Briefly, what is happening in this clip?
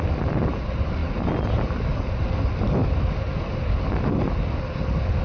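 Riding a BMX bike: wind rushing over the microphone over the steady rolling noise of the tyres on pavement.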